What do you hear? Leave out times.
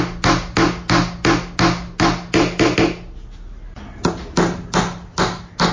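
Hammer driving small nails through a thin wooden slat into the curved wooden end pieces.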